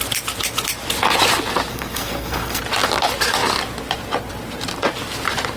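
Metal scissors snipping close to the microphone in sharp, irregular clicks, with crinkling of a wrapper between the snips.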